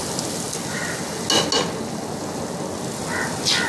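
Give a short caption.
Spice masala sizzling in a pressure cooker pot as a spatula stirs it.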